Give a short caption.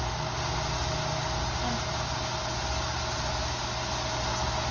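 Steady low hum with a thin, constant higher tone: background room noise, with no engine running.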